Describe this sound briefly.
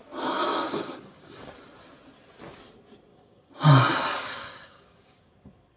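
A man sighing heavily in his sleep.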